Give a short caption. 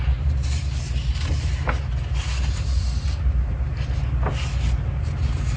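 Large A3 paper poster pages of a softcover book rustling and sliding as they are unfolded and turned by hand, with several louder swishes as whole sheets are swung over.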